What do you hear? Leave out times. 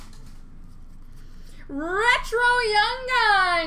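Hockey card blaster boxes and foil card packs being torn open by hand: scattered crinkling of wrappers and soft clicks of cardboard and cards.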